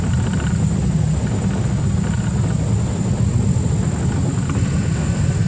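Steady, high-pitched insect chirring over a low, even rumble.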